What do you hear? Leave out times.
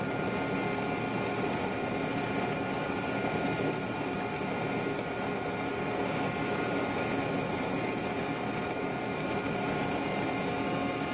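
Drill press running at a high speed, a steady motor whine with several held tones, as a small bit drills spoke holes into a wooden wheel hub.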